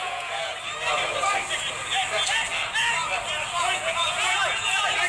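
Several voices calling out and talking over one another, with no clear words: shouts from players and spectators at a football ground.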